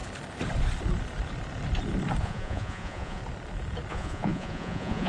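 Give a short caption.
Wind rumbling on the microphone over water against the kayak hull, with a few knocks.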